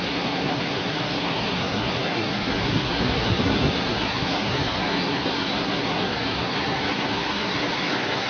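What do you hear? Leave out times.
Steady rush of ocean surf on the beach.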